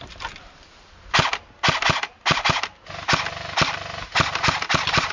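Airsoft guns firing: sharp cracks, single shots and quick bursts, starting about one and a half seconds in and coming thick and fast after that.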